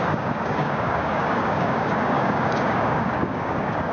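Steady city street traffic noise, with a few faint clicks.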